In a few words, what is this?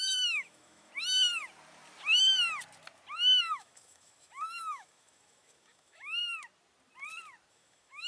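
kitten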